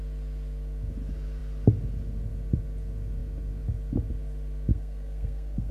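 Microphone handling noise: a string of dull knocks and rubs, the loudest about one and a half seconds in, as the microphone is lifted out of its stand clip and held in the hand. A steady electrical mains hum runs underneath.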